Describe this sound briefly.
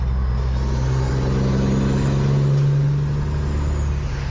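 Caterpillar diesel in a semi truck pulling away through the gears, heard from inside the cab.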